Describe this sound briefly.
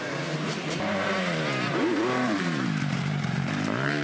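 KTM motocross bike engine revving hard, its pitch repeatedly climbing and falling as the rider accelerates, shifts and backs off through turns.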